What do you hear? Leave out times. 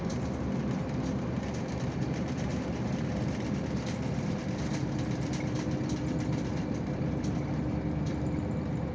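Neoplan Starliner coach heard from inside its cabin while driving: the MAN D2066 turbo-diesel inline six runs with a steady drone under road noise. Faint clicking rattles from the bus body run through it.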